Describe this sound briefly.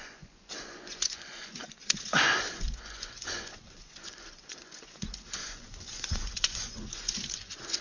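Heavy breathing close to the microphone, with footsteps and small clicks on dry forest ground.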